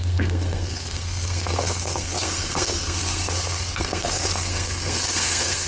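Sliced sausage and vegetables sizzling in a frying pan, stirred with a wooden spatula that scrapes and taps against the pan now and then. The sizzle gets louder in the second half.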